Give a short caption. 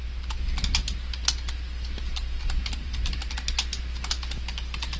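Typing on a computer keyboard: a steady run of quick keystroke clicks, over a constant low hum.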